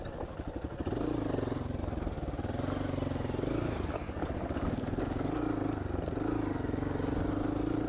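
Honda motorcycle engine running under way in a low gear, its pitch rising and falling several times as the throttle is opened and eased.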